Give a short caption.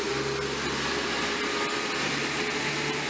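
Kobalt upright air compressor running, its 1-horsepower, 110-volt Marathon electric motor driving the pump with a steady hum.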